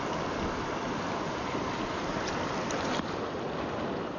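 Steady rush of the Frying Pan River's current, with a faint click about three seconds in.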